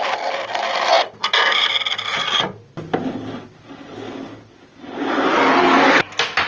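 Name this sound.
spatula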